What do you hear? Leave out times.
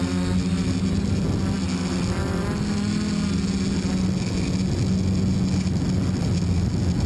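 Radio-controlled model airplane's motor and propeller running steadily in flight, heard from a camera mounted on the plane with wind rushing past the microphone.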